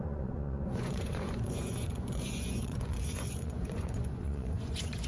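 Small ultralight spinning reel being cranked, a ratcheting, mechanical whirr, as a small panfish is reeled up through the ice hole, over a steady low rumble. Several sharp clicks come near the end.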